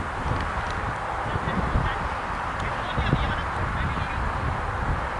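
Open-field ambience: wind buffeting the microphone with an uneven low rumble, and a few faint, short distant calls above it.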